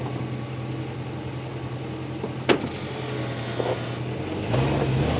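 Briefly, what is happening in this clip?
A 2002 Jeep Grand Cherokee Overland's V8 idling steadily close by.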